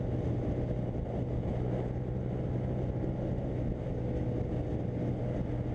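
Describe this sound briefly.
Motorcycle engine under way.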